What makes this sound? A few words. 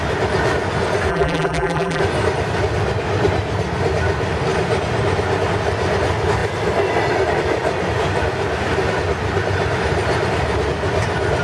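freight train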